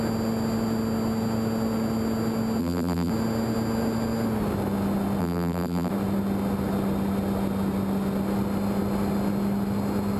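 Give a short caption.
Electric 3548-09 brushless outrunner motor spinning an APC 14x7 propeller at steady cruise, a loud even drone over rushing airflow noise.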